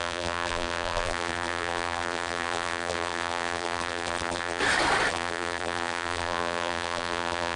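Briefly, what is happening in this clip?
Shallow stream running over rocks, a steady low wash of water, with a few faint clicks here and there.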